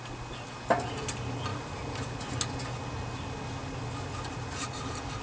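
Light clicks and small metallic taps as a carburetor and its throttle linkage are worked by hand onto the mounting studs, with one sharper click about half a second in. A steady low hum sits underneath.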